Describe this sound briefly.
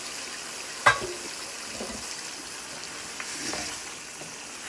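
Sliced potatoes sizzling in hot oil and fried masala in a steel pan, with the scrape and knock of a spoon stirring them.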